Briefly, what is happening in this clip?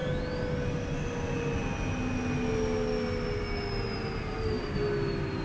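Cabin sound of a New Flyer C40LF bus under way, its Cummins C Gas Plus engine modified to run partly on hydrogen.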